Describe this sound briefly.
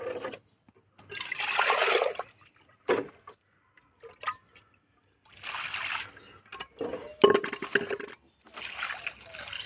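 Cold water poured from a pot over boiled spinach in a plastic colander, splashing through the leaves onto the ground in several pours.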